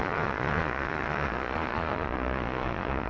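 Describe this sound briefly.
Gulfstream G550 business jet taxiing.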